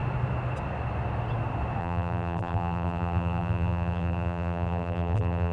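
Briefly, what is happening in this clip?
Jet engines running on an airfield: a steady distant rumble with a constant high whine, from an Airbus A320 slowing on its landing rollout and an F-15 fighter taxiing.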